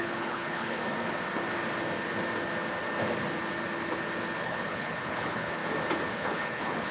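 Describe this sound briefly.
Inside a JNR 117 series electric train running at a steady speed: a steady whir of traction motors and running gear over wheel and rail noise, with a steady high whine and a few faint clicks.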